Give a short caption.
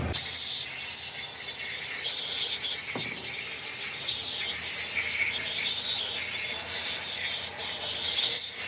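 Metalworking machinery on a diesel cylinder head: a machine's motor hums steadily with scattered light ticks.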